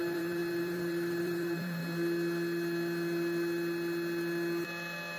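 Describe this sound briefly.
Genmitsu Cubiko desktop CNC's 75 W spindle running with a steady hum while a V-bit engraves plywood.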